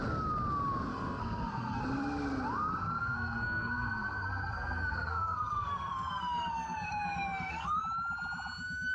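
Police motorcycle siren wailing: a tone that slowly rises and falls in pitch, going through about two full cycles, over the steady running of the motorcycle's engine during a pursuit.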